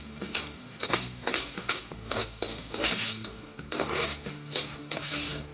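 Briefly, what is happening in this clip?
Perforated steel ladle scraping and clanking against a steel kadai and a steel mixer-grinder jar as the cooked greens and onions are scooped across.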